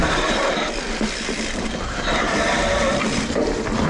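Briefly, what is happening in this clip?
Trek Fuel EX 8 full-suspension mountain bike being ridden along a dirt trail: tyres rolling over dirt and the chain and frame rattling over bumps, growing louder and softer with the terrain.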